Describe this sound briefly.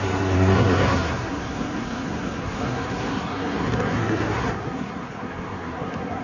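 Hankai Tramway tram car 703 approaching and passing close by.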